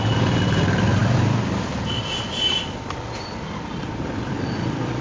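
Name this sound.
vehicle horn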